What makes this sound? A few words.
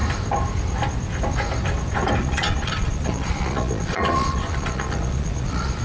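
brake caliper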